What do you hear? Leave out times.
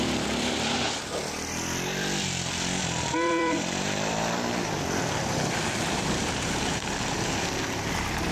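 Motor scooter engine revving up and down while its rear tyre skids and scrabbles on gravel as it drifts.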